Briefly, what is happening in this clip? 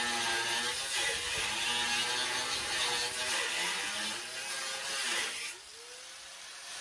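Corded electric angle grinder with a cut-off wheel cutting through a steel bracket on a mower deck. The motor note wavers as the wheel bites into the metal.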